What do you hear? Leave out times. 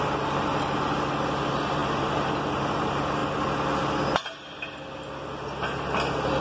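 A steady engine hum, with several stretches where it drops away and small metal clinks and knocks are heard from pins, hook and sheave-block hardware being handled.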